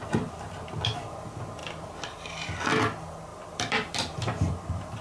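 Plastic K'nex rods and connectors clicking and scraping on a wooden floor as a hand shifts them: a handful of soft clicks and short rubs, the loudest a brief scrape about two and a half seconds in.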